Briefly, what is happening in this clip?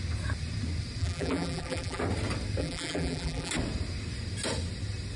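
Irregular clicks and light knocks of wires and plastic wire nuts being handled and tucked into a metal fluorescent light fixture, about seven in all, over a steady low hum.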